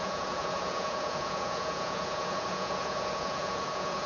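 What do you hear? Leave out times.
Laser engraving machine running while it engraves a wooden box lid: a steady rushing noise with a steady high whine through it, unbroken and even in level.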